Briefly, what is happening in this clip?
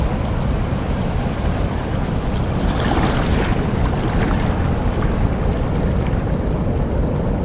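Ocean surf breaking on the reef and seawater washing across the rocky reef flat: a steady rushing.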